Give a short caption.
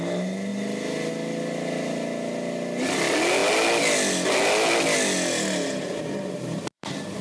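Cammed small-block Chevy 350 V8 with long-tube headers, heard at the exhaust tip.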